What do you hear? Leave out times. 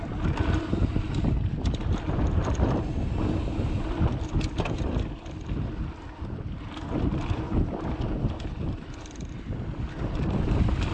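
Mountain bike riding fast down a dirt singletrack, heard from a handlebar camera: wind buffeting the microphone and tyres rumbling over the packed dirt, with frequent small clicks and rattles from the bike, the noise swelling and easing as the speed changes.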